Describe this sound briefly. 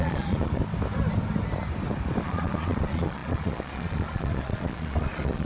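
Wind buffeting the microphone on the open top of a moving vehicle, over a steady bed of vehicle and traffic noise.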